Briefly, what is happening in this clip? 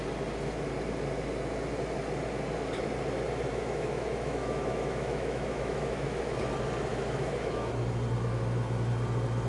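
Caterpillar crawler dozer's diesel engine running steadily under load as its steel tracks crawl up onto a lowboy trailer deck, the engine note swelling and easing several times.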